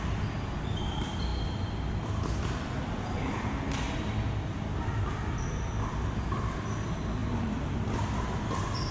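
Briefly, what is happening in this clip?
Pickleball paddles striking hard plastic balls on many courts at once, a scatter of sharp pocks ringing around a large indoor arena, with brief sneaker squeaks on the hard floor. A steady low rumble and faint chatter run underneath.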